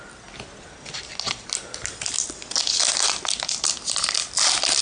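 Foil wrapper of a Pokémon Fossil booster pack crinkling as it is picked up and handled, starting about a second in and growing louder and denser. Near the end the foil begins to be ripped open.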